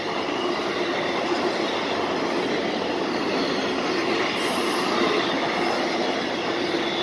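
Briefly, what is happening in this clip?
Freight train flatcars rolling past close by: steady noise of steel wheels on rail, with faint high wheel squeal.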